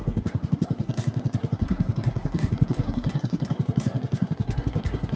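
Boat engine running steadily, a rapid even chug of about nine or ten beats a second, with sharp ticks scattered over it.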